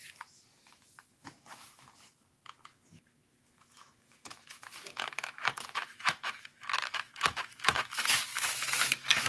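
Plastic candy packaging crinkling and tearing as it is worked open, a stubborn, hard-to-open wrapper. It is quiet for the first half with a few light taps, then turns into dense, continuous crackling from about four and a half seconds in.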